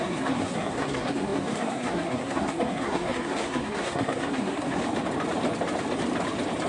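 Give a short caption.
Rumely steam traction engine running and driving along, heard close up from its platform: a loud, steady mechanical clatter that does not let up.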